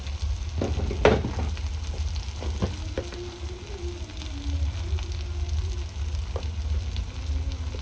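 Tomato-onion masala sizzling in oil in a pan on low gas while it is stirred. A few sharp knocks of the spoon against the pan stand out, the loudest about a second in.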